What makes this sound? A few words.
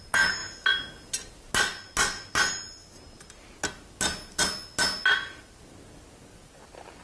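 hammer on anvil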